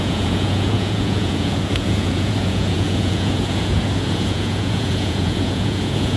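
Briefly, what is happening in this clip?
SeaStreak ferry's waterjet drives under way: a steady loud rush of churning white water over a low engine drone.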